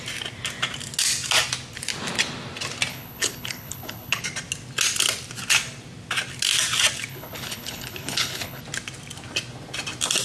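Large scissors snipping slits into egg carton cups: irregular sharp snips and crunches, some coming in quick clusters.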